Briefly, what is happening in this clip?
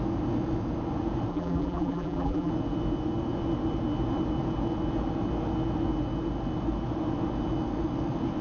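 Airliner cabin noise in flight: the wing-mounted jet engine running steadily at a constant level, with a thin steady high whine above the low drone.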